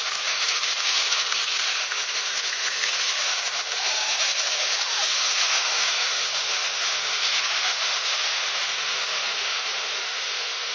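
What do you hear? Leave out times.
Loud, steady jet roar from the Airbus A380's four turbofan engines as the airliner rolls along the wet runway.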